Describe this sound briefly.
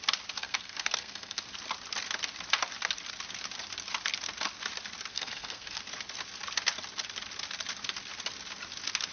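Wood bonfire burning: a dense, continuous crackle with many sharp pops scattered throughout.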